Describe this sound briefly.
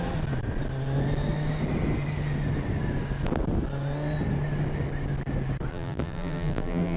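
Kawasaki Ninja 1000's inline-four engine heard from the rider's helmet microphone.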